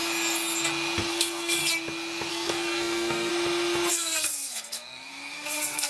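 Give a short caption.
Handheld Dremel rotary tool with a sandpaper drum, running with a steady whine while sanding a 3D-printed plastic fidget spinner to smooth its rough edges and bearing holes. A rasping grind comes and goes as the drum touches the plastic.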